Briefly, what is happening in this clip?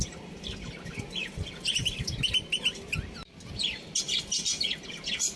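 Budgerigars chirping and twittering in many short high calls, with wing flapping and fluttering between them.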